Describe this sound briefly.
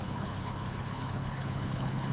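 Dodge Stratus engine and exhaust running.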